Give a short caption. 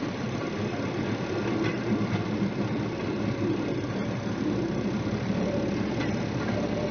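Rail draisine running steadily along the track.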